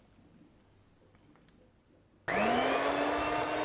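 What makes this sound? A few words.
hand mixer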